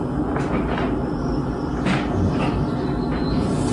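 Small fan of a cheap seven-egg incubator running with a faint steady hum just after the incubator is switched on, with a few light clicks and knocks.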